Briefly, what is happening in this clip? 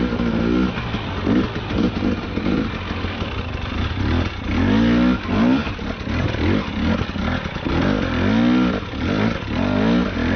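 Husqvarna enduro dirt bike engine revving up and down again and again as the throttle is worked on a technical trail.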